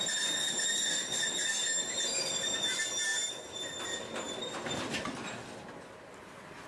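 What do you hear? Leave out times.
Freight train of open goods wagons rolling past, its wheels rumbling and clacking on the rails.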